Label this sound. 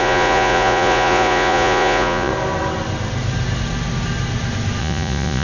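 train horn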